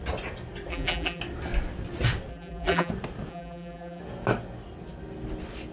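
Light kitchen clatter: a few scattered clicks and knocks, the loudest a single sharp click about four seconds in. A brief pitched sound is heard at the very start.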